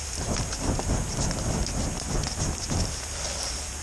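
Footsteps crunching in snow, a handful of irregular steps over about three seconds, with a couple of sharper snaps.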